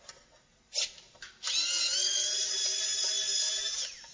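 Pen-style electric precision screwdriver whining steadily for about two and a half seconds as it backs out a small screw in a plastic toy's casing, after a short click about a second in.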